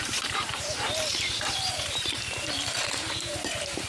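Potato cakes deep-frying in hot oil in an iron wok, the oil crackling, with a metal slotted spoon clinking and scraping against the wok in several sharp knocks as the cakes are turned. Short calls sound in the background throughout.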